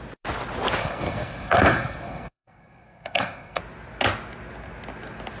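A few sharp knocks and clacks of phones being handled and set down on a tablet's hard surface, the loudest about two seconds in and two more about a second apart later on, with brief dead-silent gaps between clips.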